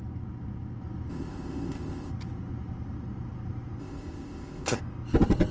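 Gas furnace's inducer motor running with a steady hum during a normal ignition sequence. About four and a half seconds in, the gas valve clicks open once, and the burners then light with a sudden burst of low rushing noise.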